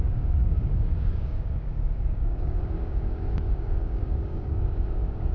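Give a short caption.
Motorcycle riding at speed, the engine running at a steady note that shifts in pitch as the speed changes, under heavy wind and road rumble.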